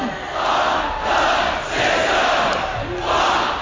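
Large concert crowd chanting in unison, its shouts coming in regular swells a little over a second apart.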